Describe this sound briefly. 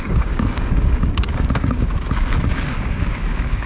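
Wind buffeting the bike-mounted camera's microphone, with mountain bike tyres rolling over a dirt trail and small rattles and knocks from bumps on the descent.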